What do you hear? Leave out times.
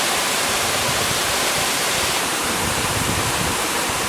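Steady rush of a shallow stream running over rocks.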